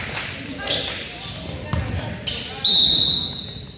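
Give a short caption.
Basketball game in a large gym: the ball bouncing on the hardwood and sneakers squeaking, with players' and spectators' voices echoing around the hall.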